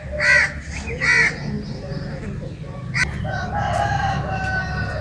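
Birds calling: two short calls about half a second in, then one longer drawn-out call lasting about two seconds, over a low steady rumble.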